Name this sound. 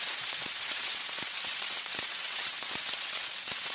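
phonograph record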